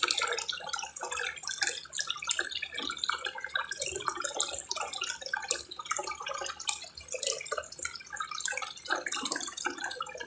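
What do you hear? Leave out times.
Small spillway waterfall pouring a thin sheet of water into a koi pond, a continuous irregular splashing and trickling.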